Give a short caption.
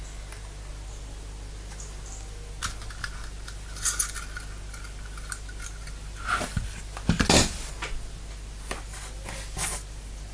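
Photo-etch bending tool and small metal hand tools being worked and handled on a bench: quiet scraping and sliding.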